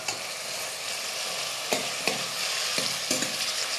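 Sliced onions and shallots sizzling steadily in hot oil in a steel pressure cooker as they are sautéd, with a steel ladle stirring and clinking against the pot about six times.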